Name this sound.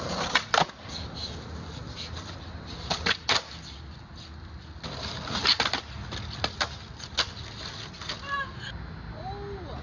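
skateboard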